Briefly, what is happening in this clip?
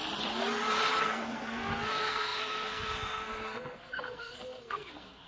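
Electric motor of a V2 Streamline thrasher RC boat, running on a 6S LiPo, whining at speed across the water.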